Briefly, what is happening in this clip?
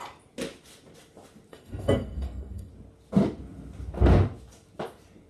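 Handling noise: a handful of irregular knocks and rubbing bumps.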